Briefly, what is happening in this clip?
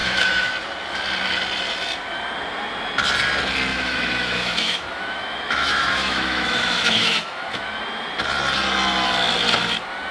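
Lagler Flip edger with a diamond-insert milling attachment spinning at about 3,800 rpm, milling a wood floor: a motor whine that wavers in pitch.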